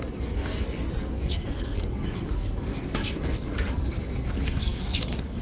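Small birds chirping now and then, a few short high chirps scattered through, over a steady low rumble.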